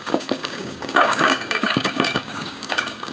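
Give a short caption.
Small screw being driven into a 3D-printed plastic housing with a small hand screwdriver: a string of small clicks, ticks and scrapes from the bit and the handled plastic parts.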